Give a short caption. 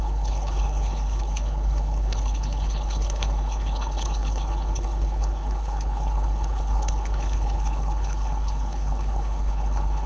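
Beavers chewing and crunching scattered feed kernels close to the microphone.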